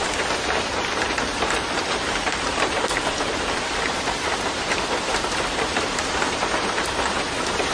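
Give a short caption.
Steady rain: an even hiss of falling rain with scattered sharp drop ticks, unchanging throughout.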